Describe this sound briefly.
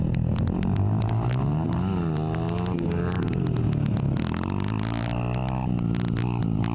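Honda CRF80 and CRF100 four-stroke dirt bike engines revving up and easing off again and again as the bikes ride and jump.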